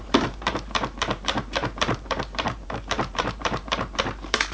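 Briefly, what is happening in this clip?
Large folding hand fan waved back and forth in front of the face.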